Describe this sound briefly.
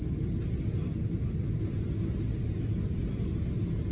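Boeing 777-200 cabin noise from a window seat during the climb after takeoff: a loud, steady low rumble of the jet engines and rushing air.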